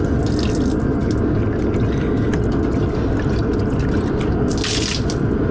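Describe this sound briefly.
Water running and splashing.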